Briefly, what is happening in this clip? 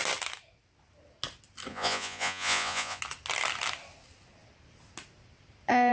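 Glass marbles dropping a few at a time from a mesh bag onto a tub of marbles, clicking and clattering in scattered bursts with short pauses between.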